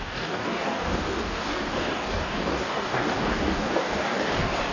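Sea water washing over shoreline rocks, a steady rushing.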